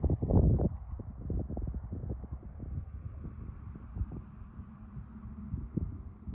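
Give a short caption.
Wind buffeting the microphone in uneven gusts.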